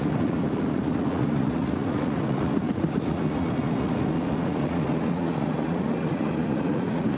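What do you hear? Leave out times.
Freight train's cars, autoracks and covered hoppers, rolling past: a steady rumble of steel wheels on the rails that holds even throughout.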